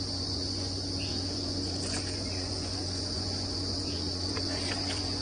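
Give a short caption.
Insects trilling steadily: a continuous high-pitched drone, with a low hum underneath.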